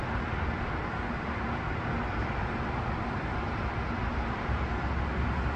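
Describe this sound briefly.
Steady road-traffic noise from cars on a busy multi-lane expressway, an even rush with no single vehicle standing out.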